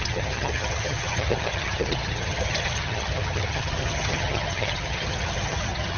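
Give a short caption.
River water flowing steadily.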